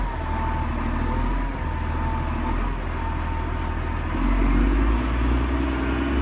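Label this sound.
motor grader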